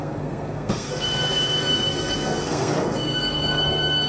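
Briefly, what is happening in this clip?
Class 455 train's door-closing warning.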